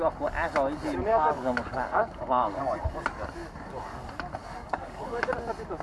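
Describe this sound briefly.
People talking, too indistinct to make out, with occasional sharp clicks.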